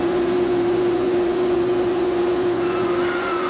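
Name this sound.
air compressor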